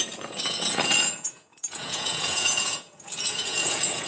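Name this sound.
chains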